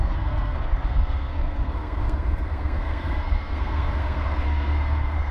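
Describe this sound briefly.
Diesel locomotive of a slow-moving ballast work train running.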